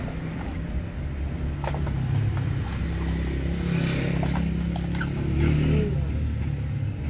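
A low engine hum, louder and shifting in pitch a little past the middle, with a few light clicks and rustles of a cardboard box and plastic packaging being handled.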